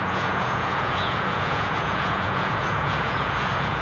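Burning ammonium dichromate volcano: a steady soft hiss with faint crackles as the reaction smoulders in the crater of green chromium oxide.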